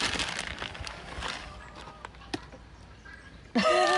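Paper bag rustling and loose soil crumbling through a hand as it is poured into a plastic bucket, fading out over the first second or so. Near the end, a short, wavering, voice-like call cuts in suddenly and is the loudest sound.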